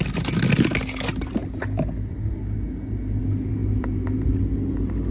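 Die-cast toy car clattering and clicking as it is run over wooden blocks for about two seconds, then a few light knocks over a low steady rumble.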